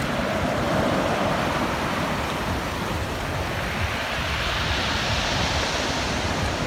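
Small sea waves washing in over a shallow ledge and around wading legs, a steady hiss of surf with one wash swelling about halfway through, over a low wind rumble.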